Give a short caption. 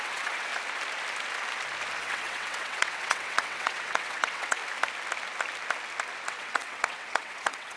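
A large arena crowd applauding.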